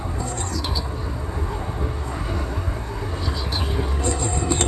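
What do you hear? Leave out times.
Small birds chirping in short high bursts several times over a steady low outdoor rumble.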